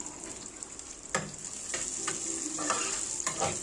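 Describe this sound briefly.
Green beans with onion, garlic and green chilli frying in mustard oil in a kadhai, sizzling steadily.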